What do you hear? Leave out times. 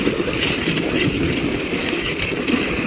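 Dog sled runners sliding over a packed snow trail at a steady pace, a continuous rushing, scraping hiss.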